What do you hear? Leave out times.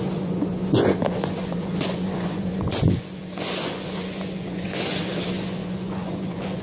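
Tall grass and leaves swishing and brushing against the microphone while walking through dense undergrowth.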